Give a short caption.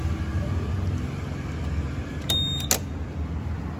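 Steady low idle of a Honda PCX 160 scooter's single-cylinder 160 cc engine.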